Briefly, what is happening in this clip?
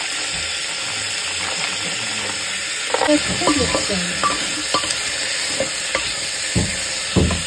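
Tomatoes, green capsicum and boiled chickpeas sizzling in hot oil in an aluminium pressure cooker while a wooden spatula stirs them, with irregular knocks and scrapes of the spatula against the pot.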